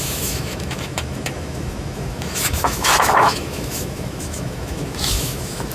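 A colouring-book page being turned by hand: a soft paper rustle, loudest about halfway through, with a fainter swish near the end.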